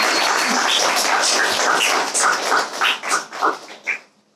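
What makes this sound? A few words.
applause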